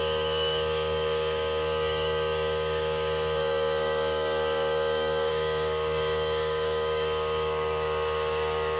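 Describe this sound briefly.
Small electric airbrush compressor running with a steady, even hum.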